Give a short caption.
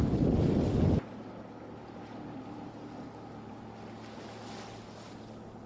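Wind buffeting the microphone over rushing water as the sailboat moves through chop.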